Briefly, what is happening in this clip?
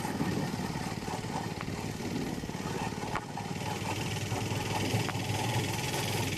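Small engine of an ice sled running steadily, driving a wheel at the rear that pushes the sled across the ice.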